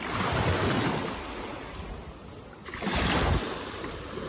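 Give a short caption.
Small waves washing up onto a sandy beach.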